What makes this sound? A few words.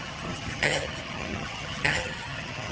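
construction machinery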